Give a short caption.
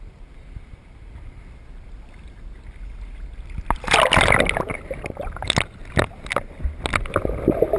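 Sea water splashing and sloshing around an action camera's waterproof housing as it is moved through shallow water at the surface.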